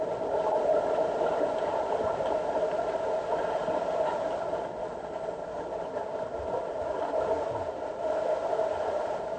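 Underwater ambience of a deep diving pool recorded through the water: a steady mechanical hum with a few faint steady tones above it, dipping briefly near the end.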